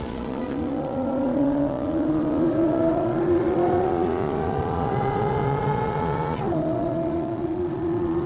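Ferrari 812 Superfast's naturally aspirated 6.5-litre V12 accelerating, its note rising steadily in pitch. About two-thirds of the way through, the pitch drops sharply at an upshift from fourth to fifth gear, then starts climbing again.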